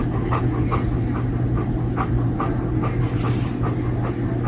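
A dog panting softly in quick, short breaths, over a steady low hum.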